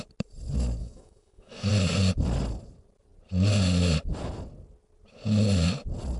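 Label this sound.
dog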